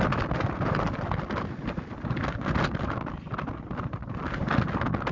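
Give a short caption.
Wind buffeting the microphone: a rough, gusty noise that swells and dips unevenly.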